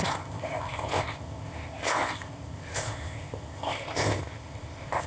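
A hand pushing through wet plants into shallow water, making about six brief splashes and rustles. The sharpest comes about four and a half seconds in. A faint steady low hum runs underneath.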